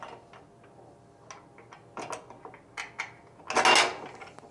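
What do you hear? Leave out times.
Steel bolts, nuts and a hinge plate clicking and clinking against the steel mower deck as they are fitted by hand, in scattered irregular taps, with one louder clank late on.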